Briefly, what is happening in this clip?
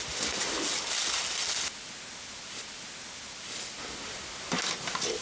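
Soft rustling and handling noises, as of cloth and stuffed toys being moved, with a few light clicks and knocks.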